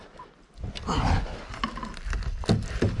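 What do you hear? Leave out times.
Clicking and rattling of fishing gear being handled: a lip-grip tool clamped on a fish's jaw and a landing net.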